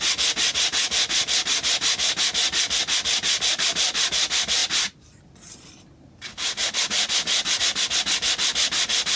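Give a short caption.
Hand sanding: abrasive paper on a hand-held sanding block rubbed back and forth over the pear-wood face of a thin plywood fretwork panel, in rapid, even strokes.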